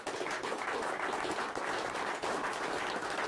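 A small seated audience applauding. The clapping breaks out a moment in and carries on at a steady level.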